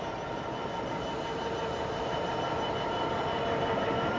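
Freightliner Class 66 diesel locomotive passing with its train of hopper wagons: a steady rumble of wheels on rails that grows slightly louder, with thin steady squealing tones from the wheels and a faint tone that rises in pitch near the end.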